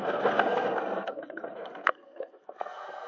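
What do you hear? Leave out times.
A diver breathing through a scuba regulator underwater.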